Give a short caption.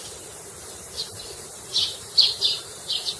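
Sparrows chirping.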